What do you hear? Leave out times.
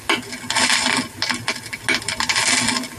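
Vinyl record surface noise in the quiet groove between spoken-word bands: a faint hiss with scattered crackle.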